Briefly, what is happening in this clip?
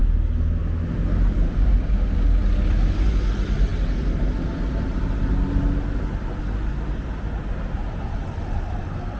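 City street traffic.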